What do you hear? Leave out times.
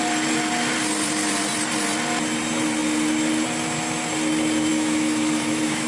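Work Sharp Knife and Tool Sharpener running, a steady motor hum with the abrasive belt grinding along the steel edge of a bayonet as the blade is drawn through the guide in repeated passes, sharpening a dull edge.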